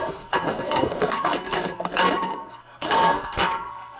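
Dishes and cutlery clattering, with a run of sharp clinks that each ring briefly, like crockery and silverware jostled on a tray.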